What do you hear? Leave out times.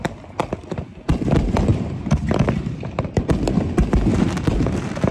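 Fireworks finale.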